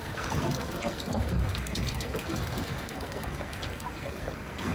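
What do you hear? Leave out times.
Seawater lapping and splashing irregularly against the hull of a small drifting boat.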